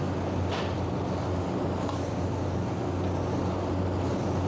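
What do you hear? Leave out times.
Chicken leg pieces frying in oil with green chilli paste in a large steel wok, stirred and tossed with a long-handled metal ladle.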